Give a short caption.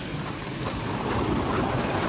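Steady noise of sea waves breaking on the beach, with heavy rain falling.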